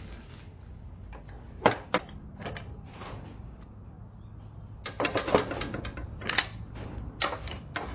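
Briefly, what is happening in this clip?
Wooden test blocks and metal bar clamps being handled on a steel workbench as the clamp screw is turned: a run of scattered clicks and knocks.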